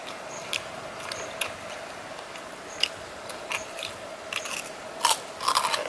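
Close-up crunching and chewing of crisp fried food: scattered sharp crackly bites, coming thicker and louder over the last two seconds.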